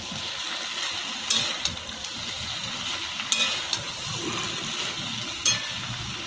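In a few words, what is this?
frying pan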